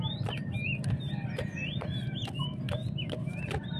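Chickens clucking amid many short, high chirping calls, with a run of sharp light clicks about every half second.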